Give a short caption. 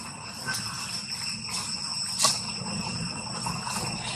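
Insects keep up a steady, shrill chorus on several high pitches at once.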